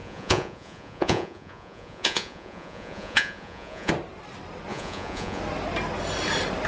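Chinese cleaver chopping through crispy-skinned roast pork onto a thick wooden chopping block: about six sharp chops in the first four seconds, two of them in quick succession. Shop background noise grows louder in the second half.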